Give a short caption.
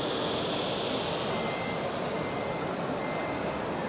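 Reversing beeper of a radio-controlled Scania model truck's sound module.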